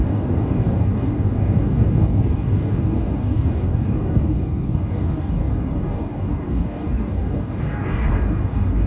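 Steady low rumble of city traffic and a distant train below an elevated subway platform, with a brief high-pitched tone about seven and a half seconds in.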